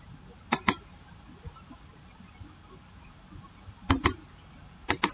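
Computer mouse button clicks, three quick pairs of sharp clicks: one about half a second in and two a second apart in the second half, followed by a soft thump.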